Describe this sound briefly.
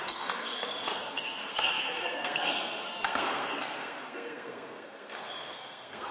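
Badminton play in a large, echoing sports hall: irregular sharp hits of rackets on shuttlecocks and short high squeaks of court shoes on the wooden floor, over background chatter of voices.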